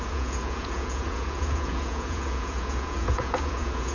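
Steady low electrical hum with a faint high whine, broken by two quick clicks close together about three and a half seconds in.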